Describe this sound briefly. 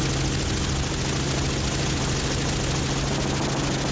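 Helicopter engine and rotor noise heard from aboard the aircraft in flight: a steady drone with hiss.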